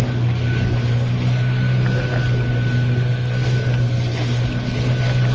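Small open tour boat's engine running steadily at cruising speed, a constant low drone, with water washing past the hull and wind on the microphone.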